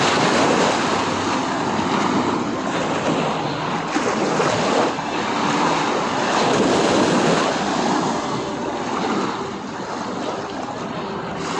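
Small waves lapping and washing up over a sandy shore, the wash swelling and falling away every few seconds.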